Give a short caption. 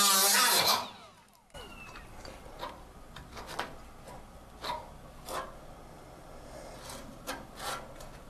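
Small cordless die grinder with a disc grinding rusted sheet steel.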